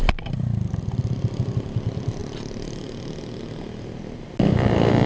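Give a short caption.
Kawasaki KLX/D-Tracker single-cylinder four-stroke engine, heard from the rider's helmet, revving up and down over and over as the throttle is worked to hold wheelies.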